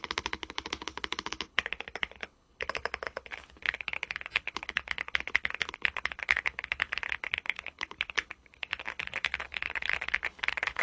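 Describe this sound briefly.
Fast typing on a NuPhy Gem80 mechanical keyboard with stock Gateron x NuPhy Raspberry switches, mounted on silicone strips with an FR4 plate, under MSA-profile double-shot PBT keycaps. The keystrokes come in quick runs, broken by a few short pauses.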